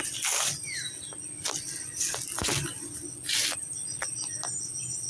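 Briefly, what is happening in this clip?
Footsteps and rustling through dry banana leaves and grass.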